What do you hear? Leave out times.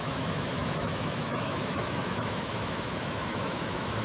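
Water released from a dam outlet, a high-pressure jet crashing into a gorge pool with a steady, loud rushing noise.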